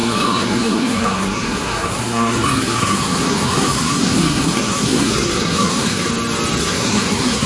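Hydraulic waste steel baler running: a steady mechanical hum carrying a few steady tones, which fade a couple of seconds in and come back near the end.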